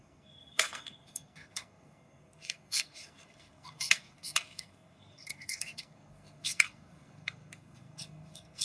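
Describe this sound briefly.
Metal skewer and tongs clinking and scraping against a steel bowl as chunks of grilled chicken are slid off the skewer and moved about.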